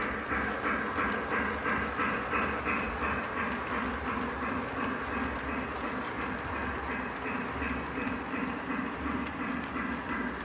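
O gauge three-rail model train running on track, its freight cars and caboose rolling past with a steady rhythmic clatter over a low running hum, easing off a little in the second half.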